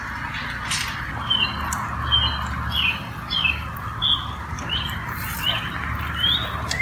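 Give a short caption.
Wild birds chirping outdoors.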